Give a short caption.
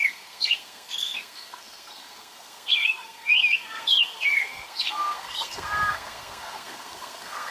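American robin singing: bouts of short, clear whistled phrases repeated in quick succession, with pauses between the bouts.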